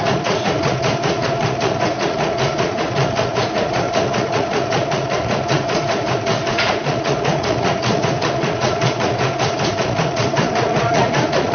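YOKO portable computerized embroidery machine stitching a design in its hoop: a fast, even patter of needle strokes over a steady motor whine. It is a test stitch-out after servicing, and the machine is running smoothly.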